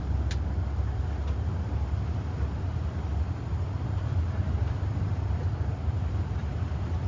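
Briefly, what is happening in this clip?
Steady low engine and road rumble of a Mercedes-Benz OH 1526 coach on the move, heard from inside the bus.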